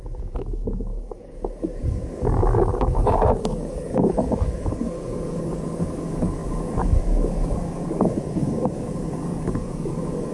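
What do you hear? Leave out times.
Underwater camera audio: a low rumble of water moving around the housing, with scattered knocks and clicks as the rig is handled, over a faint steady hum.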